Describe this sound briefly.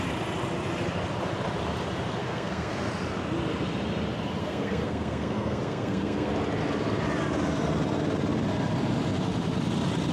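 Steady road traffic passing.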